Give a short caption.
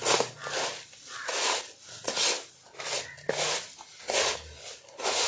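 Dry flattened rice flakes, grated coconut and jaggery being scrunched and tossed together by hand on a steel plate.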